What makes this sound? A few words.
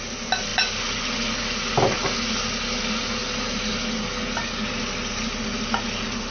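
frying chicken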